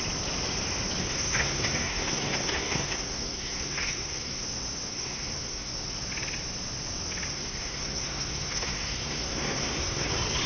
Oakwood swamp autumn boardwalk ambiance SEPTEMBER 23 2022
Here is a recording taken from a boardwalk running through a swamp in Jackson county Illinois. Recorded on Friday September 23 2022 as the season of autumn begins to stir. By now the neo-tropical warblers and other migrants are gone. Leaving the woodpeckers and blue jays and crows. A reflective ambiance of a now dry swamp, slowing down awaiting the arrival of full-on autumn, then winter.
You hear the wind sifting through the branches of the oaks, and hickories and maples, the chattering of woodpeckers, and, since this is the time of year of the harvest, you hear the often dropping of acorns, and hickory nuts, and pieces of hickory nuts and acorns, as the squirrels 30 feet above the swamp get sloppy with their lunch.
Equipment: Zoom F4
Microphones: Neumann KM 184
Rode NT5
Sennheiser MKH 8070
Autumn, swamp, melancholy, nature